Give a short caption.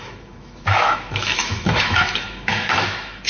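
Aliskid clear plastic food storage containers and their clip-lock lids being handled: irregular plastic clacks, knocks and rubbing as lids are pulled off and set down on a wooden table.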